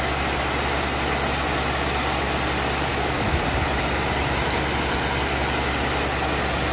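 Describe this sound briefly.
Carrier Comfort (25HCE) 3-ton heat pump outdoor unit running steadily in heat mode, with the LG scroll compressor's low hum under the rush of the outdoor fan.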